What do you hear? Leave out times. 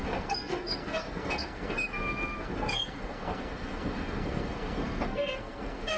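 Steel wheels of a bi-level commuter train cab car rolling on track, heard from inside the car: a steady low rumble with short high-pitched wheel squeals again and again and a few sharp clicks from the rails.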